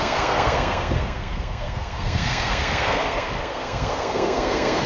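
Small waves breaking and washing over the sand in the shallows, with wind rumbling on the microphone.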